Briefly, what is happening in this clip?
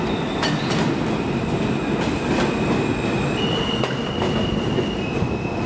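R160 New York City subway train pulling into an elevated station: steady rumble of steel wheels on the elevated track with a high, steady squeal that steps up and down in pitch as it slows.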